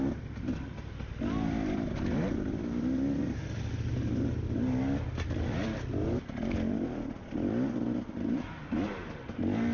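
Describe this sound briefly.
Onboard sound of a 2017 Husqvarna TE 250 two-stroke enduro motorcycle engine revving hard, its pitch climbing again and again and dropping with each gear change.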